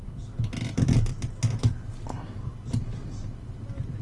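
Light clicks and taps of a circuit board and soldering iron being handled during desoldering: a quick cluster about a second in, then a few single taps.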